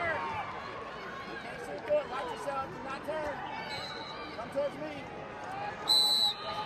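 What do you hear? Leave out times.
Arena crowd chatter and shouted voices around a wrestling mat.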